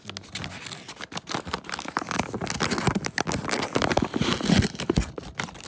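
Paper sandwich bag crinkling and rustling as hands pull it open at its sealing sticker, a dense run of crackles and tearing, loudest about two and a half to four and a half seconds in.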